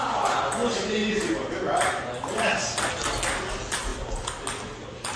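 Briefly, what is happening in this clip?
Table tennis balls being struck by paddles and bouncing on the table during rallies: a run of short, sharp, light clicks at an irregular pace.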